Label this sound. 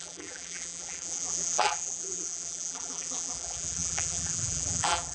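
cleaver chopping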